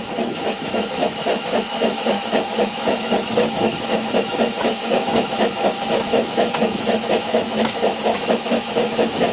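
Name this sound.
steam locomotive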